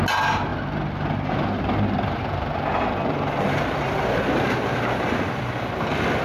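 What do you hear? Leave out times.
Kubota M95 tractor's diesel engine running under load as it drags a disc plough through dry soil, gradually growing fainter as the tractor moves off.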